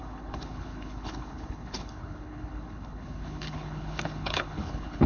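Rear door of a 2008 Honda Ridgeline pickup being shut: a few light clicks, then a single loud thump about five seconds in, over a steady low hum.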